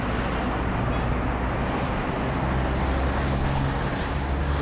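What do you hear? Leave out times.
Road traffic heard from a bicycle riding among vehicles.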